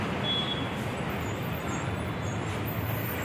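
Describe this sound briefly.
Busy city road traffic: a steady noise of passing vehicles.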